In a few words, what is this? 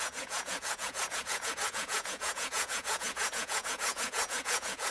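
hand saw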